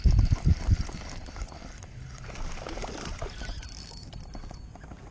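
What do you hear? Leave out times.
A bass being fought and landed from a small boat: splashing where the line meets the water and handling of the spinning reel over a steady wash of water noise. A few sharp knocks come through.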